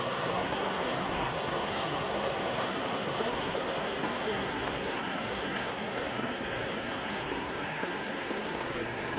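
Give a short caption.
Shallow river running over stones and pebbles in riffles: a steady rushing, babbling flow.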